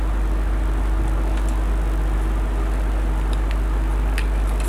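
A steady low electrical hum with a faint higher tone over it, and a few faint light clicks in the second half.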